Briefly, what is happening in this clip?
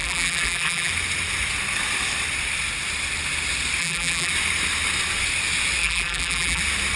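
Jeep Wrangler JK's 3.8-litre V6 running steadily at low revs, heard from inside the cab, as it wades through river water and climbs out onto the bank, with water rushing against the body.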